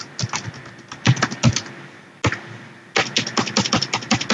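Computer keyboard being typed on as an email address and password are entered: scattered keystrokes at first, then a quick, even run of keystrokes in the last second and a half.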